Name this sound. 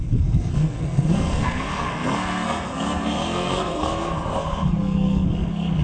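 car burnout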